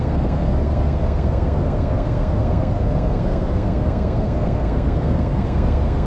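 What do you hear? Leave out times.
Car driving on a gravel road: steady engine and tyre-on-gravel noise, with the engine note drifting slowly up and down.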